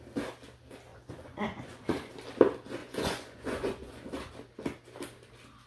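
Irregular rustling and crinkling from handling: a plastic postal mailer being opened, and cloth being pulled about.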